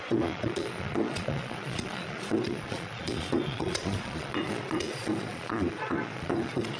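Heavy butcher's cleaver chopping mutton into pieces on a wooden chopping block: a dozen or so sharp chops at an uneven pace, about one to two a second.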